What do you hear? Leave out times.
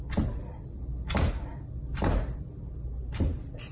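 A golden retriever's tail wagging and thumping on a hardwood floor.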